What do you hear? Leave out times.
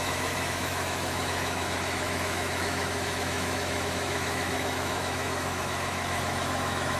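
Case IH Magnum 305 tractor's six-cylinder diesel engine idling steadily.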